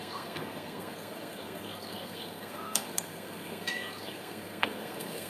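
Pangas fish curry simmering in a pan, a steady low sizzle and bubbling of the gravy. A few sharp clicks come around the middle.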